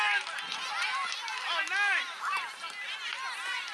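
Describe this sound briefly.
Overlapping, indistinct shouts and calls from several high voices, unintelligible at a distance, coming and going throughout.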